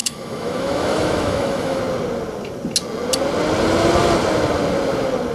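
Stock Y.S. Tech cooling fan of an Icom IC-7300 transceiver spinning up with a rising whine and rush of air, then winding down, twice. Each run follows a pair of sharp clicks as the radio is keyed to transmit.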